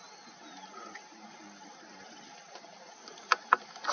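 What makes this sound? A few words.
insects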